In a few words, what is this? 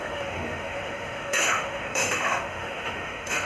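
spatula stirring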